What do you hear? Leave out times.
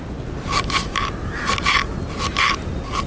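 A kitchen knife slicing a raw carrot into rounds on a wooden chopping board.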